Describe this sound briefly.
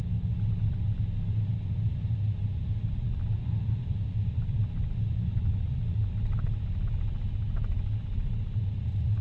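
Steady low rumble of a car's engine and tyres at highway speed, heard from inside the cabin.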